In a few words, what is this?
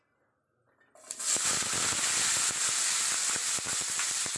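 frying food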